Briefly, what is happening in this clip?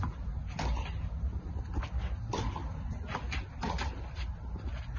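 Tennis rally on a clay court: sharp racket-on-ball hits and ball bounces.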